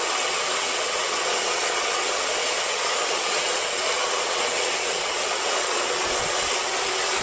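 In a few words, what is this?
electric motor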